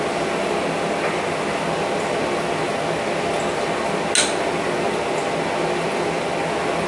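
Steady low room hum with one sharp, brief click about four seconds in.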